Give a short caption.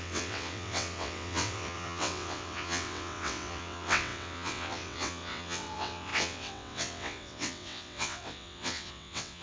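Sepak takraw ball kicked again and again as it is juggled off the foot.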